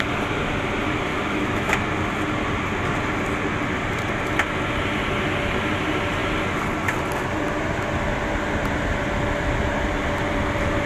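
Steady drone of running machinery with a low hum, and a few faint clicks as bone fragments are handled on a stainless-steel tray. The sound cuts out briefly near the end.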